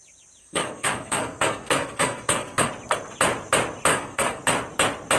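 Hammer driving a nail with quick, even blows, about four a second, starting just under a second in.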